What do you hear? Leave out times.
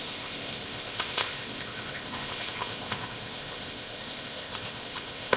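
Broccolini sizzling in hot olive oil and butter in a nonstick frying pan: a steady frying hiss with a few sharp pops and knocks.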